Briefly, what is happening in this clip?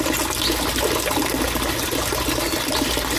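Steady trickling water.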